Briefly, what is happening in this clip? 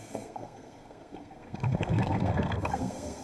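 A scuba diver breathing underwater through a regulator.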